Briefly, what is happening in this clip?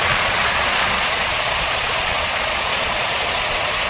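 Fountain jets spraying high and water falling back, heard as a steady rushing hiss like heavy rain.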